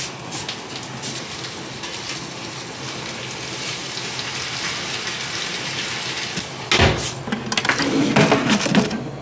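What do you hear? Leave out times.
An oven door shutting with a sharp click.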